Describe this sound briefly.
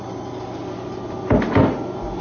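Cookware handling on an electric coil stove.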